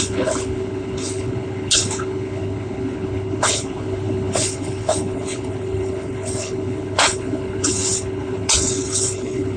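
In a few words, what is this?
wok stirring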